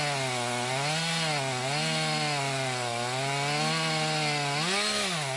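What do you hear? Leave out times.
Husqvarna 450 II two-stroke chainsaw cutting into a log, its engine pitch wavering up and down as the chain bites under load.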